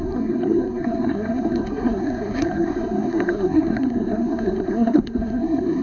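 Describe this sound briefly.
Steady rumbling noise of riding a bicycle along a paved road, wind and road rumble heard through an action camera, with a few short sharp knocks from bumps along the way.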